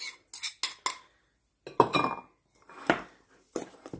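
A ceramic bowl knocks and clinks against a stainless steel mixing bowl as it is tipped and tapped empty. There are several light clinks in the first second, then a few sharper knocks, one leaving a brief metallic ring.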